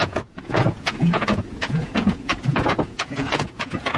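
Sharp, irregular metal clicks and knocks, several a second, from a roof-rail bolt being worked by hand up in the bare metal roof of a Mercedes Sprinter van.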